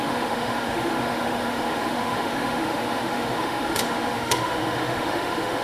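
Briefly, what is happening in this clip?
Steady machine hum and hiss with several steady tones.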